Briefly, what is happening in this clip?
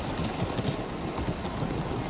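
Gauge 1 model train running on its track, heard from a wagon just behind the tender of an Aster 9F live-steam locomotive: a steady rolling rumble with a dense patter of small irregular clicks from the wheels on the rails.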